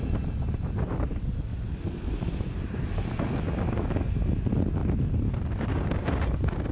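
Wind buffeting the microphone on a moving scooter, over a steady low rumble of engine and road.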